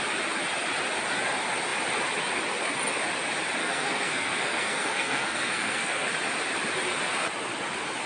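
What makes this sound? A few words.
river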